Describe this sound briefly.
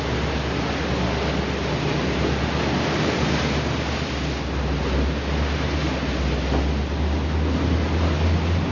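Pilot boat's engines running with a steady low drone over rushing, splashing water from its wake.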